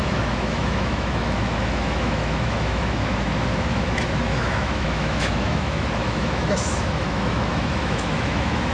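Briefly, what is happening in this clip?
Loud, steady machine drone with a low rumble and a faint hum, unchanging throughout.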